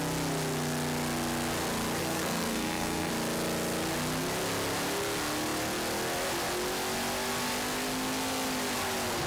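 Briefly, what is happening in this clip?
Naturally aspirated 665 cubic inch big-block Chevy V8 with open four-into-one headers running at full throttle on an engine dyno, its pitch climbing steadily as the rpm sweeps up during a power pull.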